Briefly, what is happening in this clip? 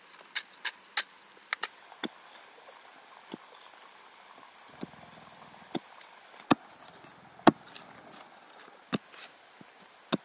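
A hoe chopping into dry clay soil: irregular sharp strikes of the blade and clods breaking apart.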